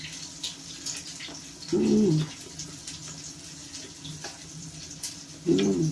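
A person makes two short hummed vocal sounds, each falling in pitch, about two seconds in and again near the end, over a low steady background hum and small clicks.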